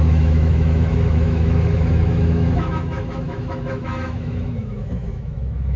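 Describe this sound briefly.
Caterpillar 3306 inline-six diesel in a 1999 Ford Sterling truck running under load at steady revs.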